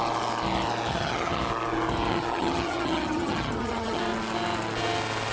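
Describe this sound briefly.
Gyroplane's engine and pusher propeller droning as it flies past close overhead, its pitch sliding gradually lower as it passes.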